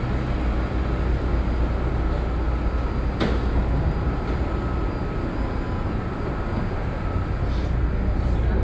Qiyan Station, Taipei City - Train stops
Train stops, Sony PCM D50 + Soundman OKM II
9 July, 17:47